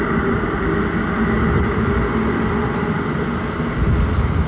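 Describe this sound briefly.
Steady rumble of a London Underground Northern line train running through the deep-level tunnel near the platform below, a continuous noise with no breaks.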